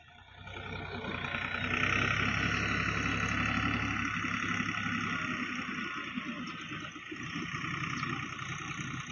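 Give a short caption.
Bull Power farm tractor's diesel engine working under load as it pulls a tine cultivator through dry soil.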